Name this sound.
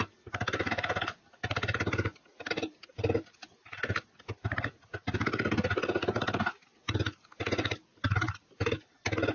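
screwdriver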